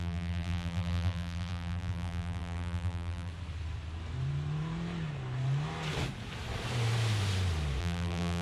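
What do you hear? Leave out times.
Off-road 4x4 engines revving hard through deep mud, the pitch rising and falling again and again as the wheels spin and churn mud and water.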